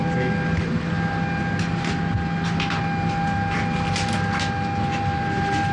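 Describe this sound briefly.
Steady hum inside a parked airliner's cabin, with a constant whine, and scattered sharp clicks and knocks through it.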